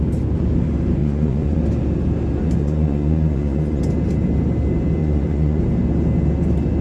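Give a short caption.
Steady roar of jet airliner cabin noise heard from a window seat over the wing: engine and airflow noise.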